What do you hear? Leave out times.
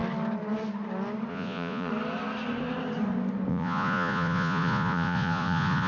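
Drift cars with 1JZ inline-six swaps, a Lexus IS300 among them, sliding under power. The engines rev up and fall back over and over as the drivers work the throttle.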